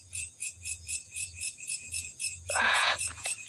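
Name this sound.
cricket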